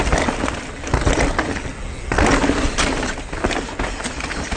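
Canyon Spectral 29 CF 9 mountain bike ridden fast down a dirt trail: tyres rolling over dirt and roots, with frequent clatters and knocks from the bike over bumps, under a steady rush of wind noise.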